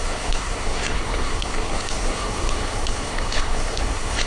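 Stylus tapping on a tablet screen while handwriting: a faint, irregular series of light ticks, about three a second.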